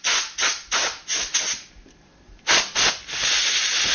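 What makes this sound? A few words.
air duster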